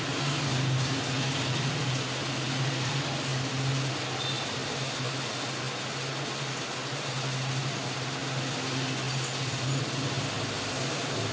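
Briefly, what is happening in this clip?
Steady low machine hum over an even hiss, like a running fan.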